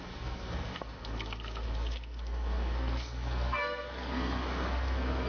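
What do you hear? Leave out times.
Liquid splashing and dripping in a cooking pot, broken off abruptly several times.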